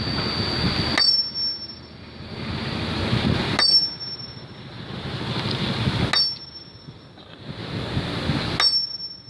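A steel stone-splitting axe striking a large boulder by hand, about once every two and a half seconds. Each blow is a sharp crack with a short, high metallic ring. Near the end two blows come in quick succession.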